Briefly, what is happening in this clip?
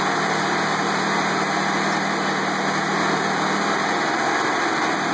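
Ford 6.4 L Power Stroke twin-turbo V8 diesel running steadily at low speed, its low engine note shifting only slightly, over a constant rushing noise.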